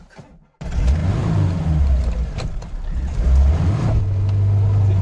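VAZ 2121 Niva's carburetted engine, heard from inside the cabin, revving as the car gets under way. It starts abruptly about a second in, rises and falls in pitch, then settles on a steady note near the end. The Solex carburettor and ignition have just been set up.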